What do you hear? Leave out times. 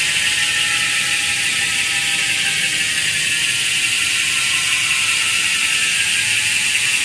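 Rear wheel of a road bike coasting on a repair stand, its freehub ratchet running continuously. The pitch falls slowly as the wheel winds down.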